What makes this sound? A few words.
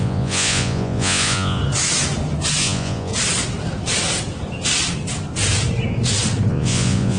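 broom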